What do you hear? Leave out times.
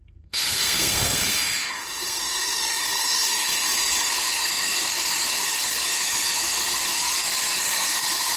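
Compressed air at about 100 PSI rushing through a quarter-inch Milton V-style quick-connect plug.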